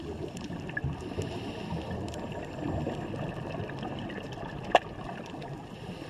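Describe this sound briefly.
Underwater ambience from a scuba diver's regulator.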